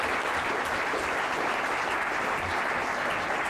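Audience applauding: dense, steady hand-clapping from a lecture-hall crowd.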